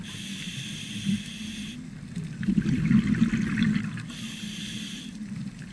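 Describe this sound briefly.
Scuba regulator breathing heard underwater: a hissing inhale through the demand valve.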